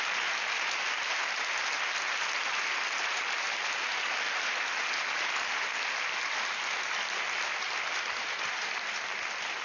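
Audience applauding at the end of a lecture: dense, steady clapping from a large crowd that thins out and fades over the last few seconds.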